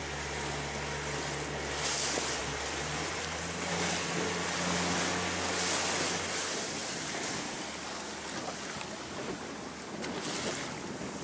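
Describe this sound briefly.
Outboard motor of a small Arima Sea Chaser boat running under way: a steady low hum beneath the rush of wind and water, with gusts of wind on the microphone.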